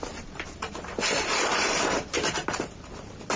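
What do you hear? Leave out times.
Paper food wrapping crinkled and unfolded by hand: irregular bursts of rustling with sharp crackles.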